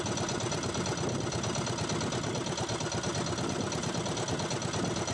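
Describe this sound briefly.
Small outrigger fishing boat's engine running steadily with a fast, even chugging that does not change.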